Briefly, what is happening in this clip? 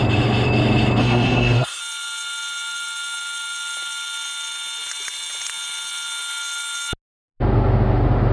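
Metal lathe running with a large faceplate blank spinning in its chuck: a steady machine drone with a low hum.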